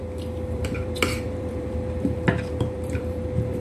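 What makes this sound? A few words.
cutlery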